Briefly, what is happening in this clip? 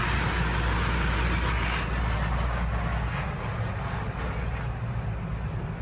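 Tunnel car wash machinery heard from inside the car.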